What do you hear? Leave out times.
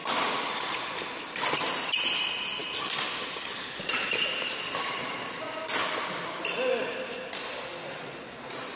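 Badminton rackets striking a shuttlecock back and forth in a doubles rally.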